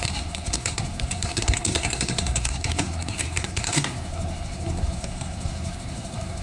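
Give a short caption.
Typing on a computer keyboard.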